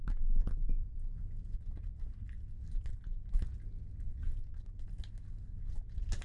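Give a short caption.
Plastic spoon stirring and scraping thick, sticky slime in a glass bowl: irregular wet clicks and crackles over a steady low rumble.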